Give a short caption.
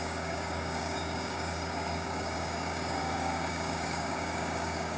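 Komatsu D85E-SS bulldozer's diesel engine running steadily under load as it pushes dirt.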